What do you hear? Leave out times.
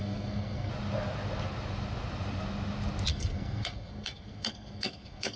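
Hammer driving a wooden stake into the soil.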